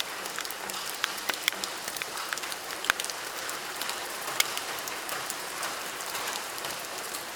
Düstere Str., Göttingen, Germany - Sound of rain recorded at the hallway facing the bike yard
Recorder: SONY IC recorder ICD-PX333
Raindrops falling on suface of different materials, including cans, glass bottles, slates, etc.